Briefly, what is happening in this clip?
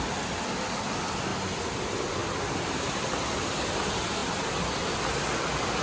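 Steady rush of water tumbling over the boulders of a rocky stream.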